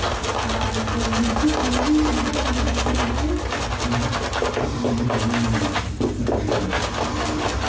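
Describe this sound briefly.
Two-band finest badger shaving brush working soft shaving cream into a lather on a stubbled face: a continuous wet crackling and squishing.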